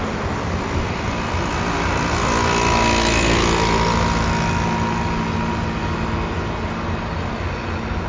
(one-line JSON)
{"title": "De Ruijterkade, Amsterdam, Nederland - Wasted Sound Central Station", "date": "2019-12-04 13:05:00", "description": "Wasted Time\n‘‘Wasted time also changes the concept of wasted as a negative thing. In a creative process it is wasting time that clears the mind or sharpens the mind so creation is possible. ....... But for any kind of occupation it is necessary to alternate working or using time with not working or un-using time.’’", "latitude": "52.38", "longitude": "4.90", "altitude": "1", "timezone": "Europe/Amsterdam"}